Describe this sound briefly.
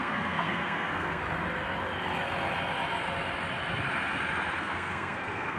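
Road traffic: cars and motorcycles driving past on a wide multi-lane road, a steady mix of tyre and engine noise.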